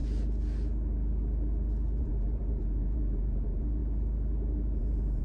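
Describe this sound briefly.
Car engine idling while stationary, heard from inside the cabin as a steady low rumble and hum.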